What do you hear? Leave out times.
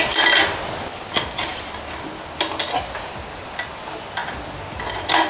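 Light metallic clicks and clinks from the steel differential carrier and shims being handled and seated in a GM 9.5-inch 14-bolt axle housing.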